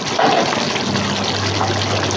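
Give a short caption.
Duck braising in soy sauce bubbling at a steady boil in an open pot, a continuous bubbling hiss.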